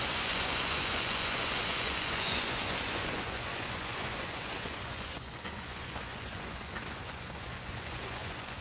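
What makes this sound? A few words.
sizzling burger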